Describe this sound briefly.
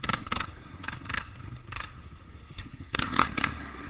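ATV engines running at idle, with two surges of revving.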